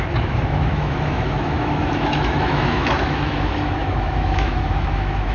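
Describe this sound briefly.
Dubai Metro train standing at the platform with its doors open.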